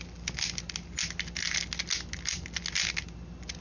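Plastic layers of a 3x3 speedcube clicking and clacking as they are turned quickly, a fast irregular run of sharp clicks while an A-perm algorithm is executed.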